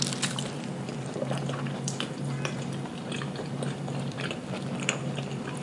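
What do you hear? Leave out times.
Eating sounds: a metal spoon clicking and scraping on a plate, and toast topped with stir-fried pork and mashed potatoes being bitten and chewed. Many small sharp clicks scattered throughout, over a low steady hum.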